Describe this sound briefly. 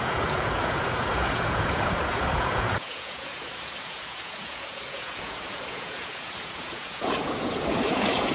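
A shallow mountain creek running over stones, trickling and gurgling.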